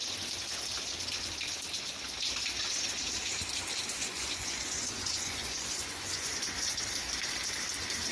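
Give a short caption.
Heavy rain falling steadily: a dense, even hiss full of fine drop hits.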